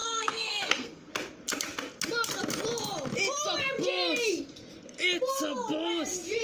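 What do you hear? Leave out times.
A child's voice exclaiming over the battle, with sharp clicks and clacks of Beyblade spinning tops striking each other and the plastic stadium wall.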